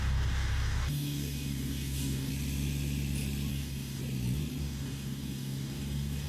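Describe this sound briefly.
A telescopic handler's engine running steadily as it lifts a load.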